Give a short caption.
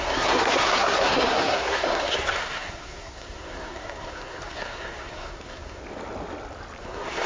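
Small sea waves washing in over rounded boulders and pebbles at the water's edge.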